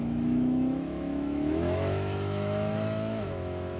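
Drag car's engine heard from inside the stripped cabin, pulling hard with the revs climbing, then dropping sharply about three and a half seconds in.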